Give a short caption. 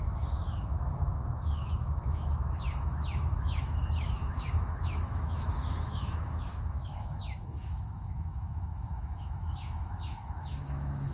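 Morning insect chorus, a steady high-pitched trill.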